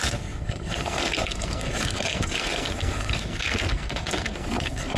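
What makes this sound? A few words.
plastic toys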